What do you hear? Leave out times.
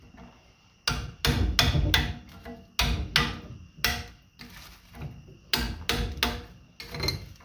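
Hammer striking a screwdriver or chisel to drive copper bars out of a heavy welder-generator armature.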